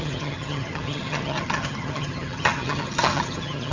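A few light knocks and taps, scattered unevenly, over a steady low hum.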